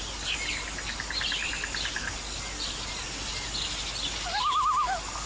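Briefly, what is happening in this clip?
Outdoor animal chorus.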